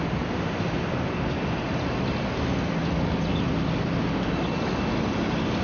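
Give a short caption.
Steady outdoor city background hum of distant traffic and machinery.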